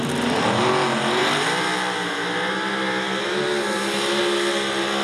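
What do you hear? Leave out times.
Mini modified pulling tractor's engine.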